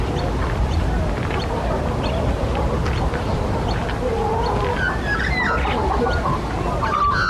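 Chickens clucking with small birds chirping over a low steady rumble; the clucking calls start about halfway through and are loudest near the end.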